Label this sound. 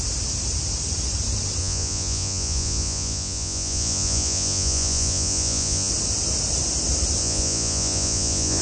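insects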